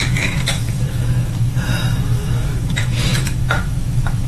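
Metal spoon clicking and scraping against a glass measuring cup while scooping cornstarch powder: a handful of short, sharp clicks at uneven intervals, over a low steady hum.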